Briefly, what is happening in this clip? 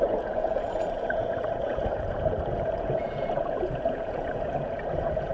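Steady, muffled underwater rush of spring water and bubbles, heard through a dive camera's waterproof housing.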